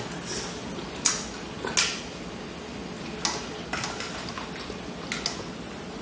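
Close-up eating of king crab legs: about ten sharp, irregularly spaced clicks and smacks, the loudest near one, one and a half and five and a half seconds in.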